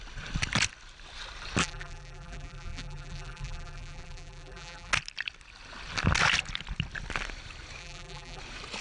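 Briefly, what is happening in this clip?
Water rushing past the hulls of a Hobie Cat catamaran sailing fast, with spray hitting the camera and repeated sharp splashes and knocks, a few of them loud low thumps.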